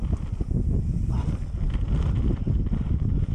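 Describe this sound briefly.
Wind buffeting a bike-mounted action camera's microphone, mixed with a mountain bike's tyres rumbling over a dirt trail at speed, with scattered clicks and rattles from the bike.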